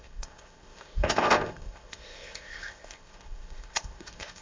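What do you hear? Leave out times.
A thin metal screwdriver clicking and scraping inside the spark plug tube of a Nissan twin-cam valve cover, probing to fish out a rubber plug-wire boot stuck down in the tube. Irregular light metallic clinks throughout.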